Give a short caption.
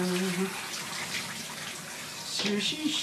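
Water spraying from a handheld shower head onto a wet dog and the bathtub floor.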